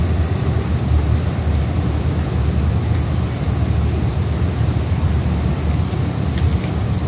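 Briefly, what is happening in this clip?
Crickets trilling steadily in a high, continuous chorus that breaks off briefly a few times, over a low rumble.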